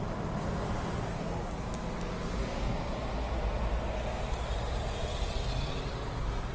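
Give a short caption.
Steady road and wind noise of a car travelling at highway speed, heard from inside the car.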